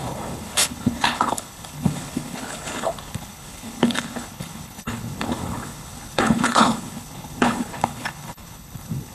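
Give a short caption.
Metal spoon folding whipped cream into a chocolate cream cheese filling in a ceramic bowl: irregular clinks and scrapes of the spoon against the bowl.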